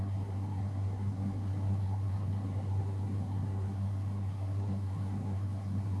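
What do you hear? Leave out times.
MAN NG313 bus's 12-litre MAN D2866 LUH turbo-diesel, a horizontal inline six, idling steadily with a deep, even hum.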